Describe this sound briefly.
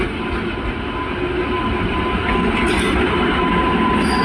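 Electric-hauled passenger train rolling slowly past.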